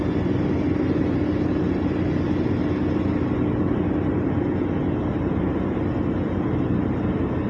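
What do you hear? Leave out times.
Steady drone of a ship's engines and machinery heard on deck, with one constant low hum over an even rumble.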